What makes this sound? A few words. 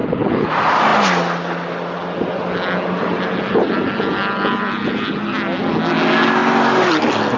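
race car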